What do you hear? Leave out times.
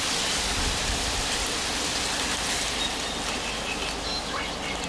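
Riverside ambience: many short animal calls scattered throughout over a steady outdoor hiss.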